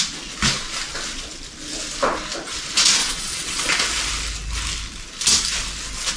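Gloved hands handling raw fish on aluminium foil while squeezing a plastic mustard bottle: soft crinkling with several short, sharp hissing sounds, the loudest about three seconds in and near the end.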